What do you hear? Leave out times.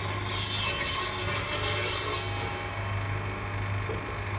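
Eight-blade ice-block cutting saw with a 1.5 hp electric motor running with a steady hum.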